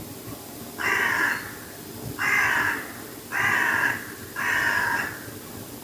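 A crow cawing four times, each caw about half a second long and roughly a second apart.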